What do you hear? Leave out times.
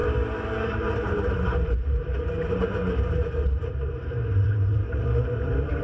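Renault Clio Sport 182's 2.0-litre four-cylinder engine heard from inside the stripped race car's cabin under hard driving.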